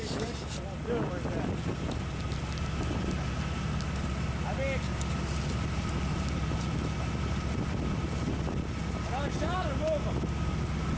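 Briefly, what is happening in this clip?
Off-road vehicle engine idling steadily.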